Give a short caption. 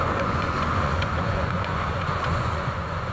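CFMoto 250NK motorcycle ride heard from an on-bike action camera: engine running with heavy wind rush on the microphone while moving.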